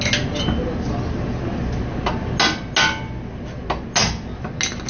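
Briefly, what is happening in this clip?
Sharp metal clinks and taps of a screwdriver against steel suspension parts as a bolt is worked out of the lower control arm.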